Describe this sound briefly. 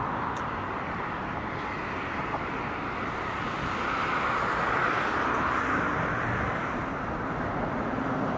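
Road traffic noise.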